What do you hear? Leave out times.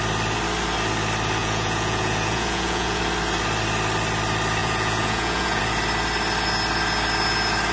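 Kubota compact tractor's diesel engine running steadily while its backhoe digs.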